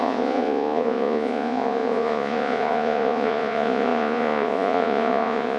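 Formula One cars' 1.6-litre turbocharged V6 hybrid engines accelerating away from practice starts. The note climbs and drops back with each of several quick upshifts.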